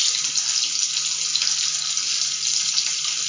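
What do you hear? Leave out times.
Garlic and sliced onion sizzling in hot oil in a nonstick kadai.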